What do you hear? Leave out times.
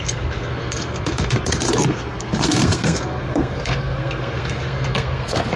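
Handling noise as toy packaging is put back: plastic and cardboard pieces rustling and clicking.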